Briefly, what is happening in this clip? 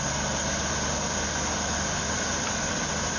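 Siemens Desiro Classic electric multiple unit standing at the platform, its onboard equipment giving a steady low hum with a steady high hiss over it.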